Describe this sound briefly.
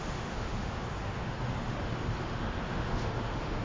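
Road traffic.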